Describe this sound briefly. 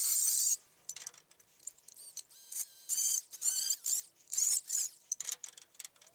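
Small cordless rotary tool with a cut-off wheel notching a sheet-steel repair panel: faint, short high-pitched whining bursts with gaps between them, the pitch wavering as the wheel bites into the metal.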